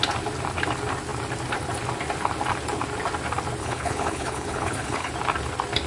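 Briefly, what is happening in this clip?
A pot of blended tomato and pepper mixture bubbling on the stove: many small irregular pops and sputters over a steady low hum.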